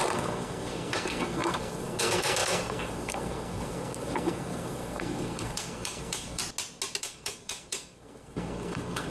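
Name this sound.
whisk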